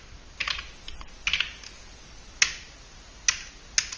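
Computer keyboard keys being typed one at a time: about five or six separate, unevenly spaced keystrokes as the word 'phone' is entered into a search box.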